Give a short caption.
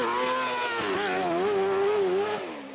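Kartcross buggies' motorcycle-derived engines revving hard through a corner, the pitch climbing and dropping with throttle and gear changes. Three buggies pass in turn, the sound dropping briefly between them.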